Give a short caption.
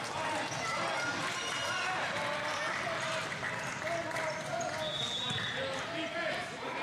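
Basketball bouncing on a hardwood gym floor during a game, amid the overlapping voices of players and spectators calling out.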